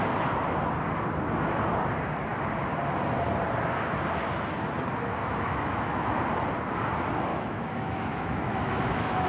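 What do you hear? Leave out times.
Fast multi-lane motorway traffic: a continuous rush of tyres and engines that swells and eases as vehicles pass, with faint whines that drop in pitch as each one goes by.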